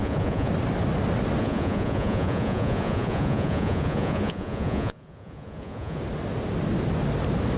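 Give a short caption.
Rushing floodwater of a river in spate: a steady, loud, even noise of fast water over rapids and through flooded trees.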